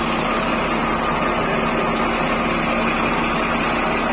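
A steady mechanical hum over an even hiss, unchanging throughout.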